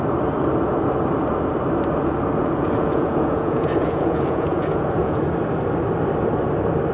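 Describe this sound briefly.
Steady road and engine noise inside the cabin of a car driving at an even speed, with a faint steady hum.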